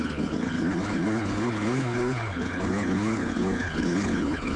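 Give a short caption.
Yamaha YZ125 two-stroke single-cylinder dirt bike engine revving up and down without pause as it is ridden over rough, rocky ground.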